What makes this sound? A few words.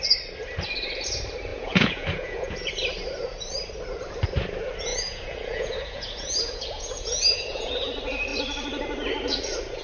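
birds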